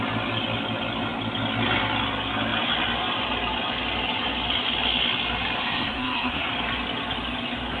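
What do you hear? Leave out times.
Ship's diesel engine running steadily, with a constant mechanical drone.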